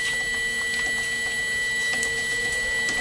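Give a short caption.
Maslow CNC's right chain gearmotor running steadily as it winds the roller chain to its calibration length: a steady high-pitched whine with a lower hum underneath and a few faint clicks from the chain.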